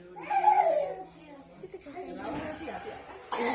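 Voices of people and a child, with no clear words. A short harsh burst near the end is probably a cough.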